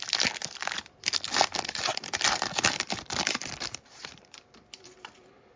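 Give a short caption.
Panini Prizm football card pack wrappers being torn open and crinkled by hand.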